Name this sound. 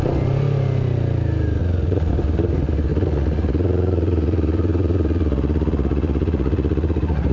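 motorcycle engine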